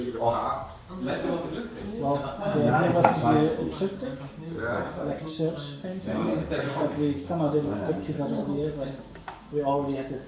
Ein Bild macht durch, Der Kanal, Weisestr. - Ein Bild regt an, Der Kanal Weisestr. 59
Zwei Freunde malen ein Bild in 24 Stunden. Das Triptychon während der Entstehung. Die Maler stellen aus heute abend, 30. Januar im Kanal, Weisestr. 59, 20 Uhr
Deutschland, European Union